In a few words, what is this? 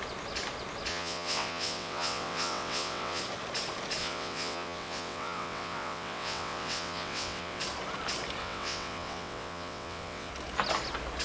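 footsteps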